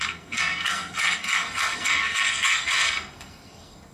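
Steel nut, spring washer and washers being run onto a bolt by hand: a run of light metallic clicks, about three a second, lasting some three seconds.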